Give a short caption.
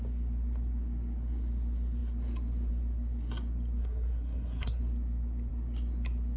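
Carving knife making small cuts in a block of scrap wood.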